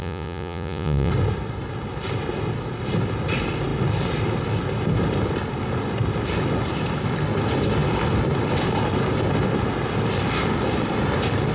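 Thuds of bodies landing on a stage mat as aikido partners are thrown and take their falls: one heavy thud about a second in, then several softer thumps, over a steady rumbling noise.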